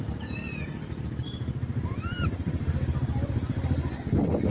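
Rhesus macaque giving a short, arched coo call with ringing overtones about two seconds in, after a fainter falling call early on, over a steady low rumble.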